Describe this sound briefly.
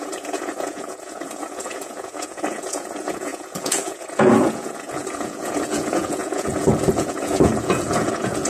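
A wooden spoon stirs a steaming stainless-steel stockpot, knocking and scraping against the pot now and then, over a steady cooking hiss from the pot.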